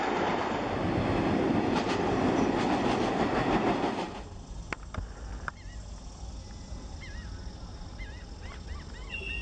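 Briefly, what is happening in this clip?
Vintage 1920s subway train of BMT Standard and D-type Triplex cars passing close by, a loud rushing rumble with the wheels clattering over rail joints.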